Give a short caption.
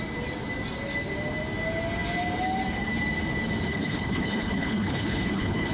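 Class 387 electric multiple unit pulling out and accelerating, its traction motors whining in a tone that climbs steadily in pitch. Under the whine is the running noise of the wheels on the rails, and a steady high tone sounds throughout.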